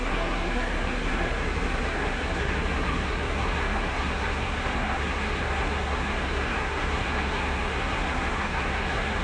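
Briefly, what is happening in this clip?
Large diesel bus engine idling steadily, a constant low hum with even mechanical noise over it.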